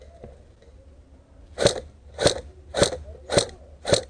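Airsoft rifle firing single shots in quick succession, five sharp cracks about two a second, starting about one and a half seconds in.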